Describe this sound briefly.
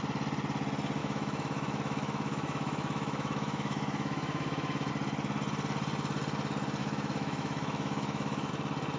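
Woodland Mills HM130MAX bandsaw mill's gasoline engine running at a steady, unchanging speed.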